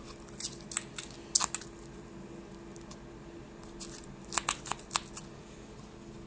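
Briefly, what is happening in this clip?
Scattered short clicks and crackles of rubber hoses and plastic hose fittings from a washing machine being handled and squeezed in the hand, over a faint steady hum.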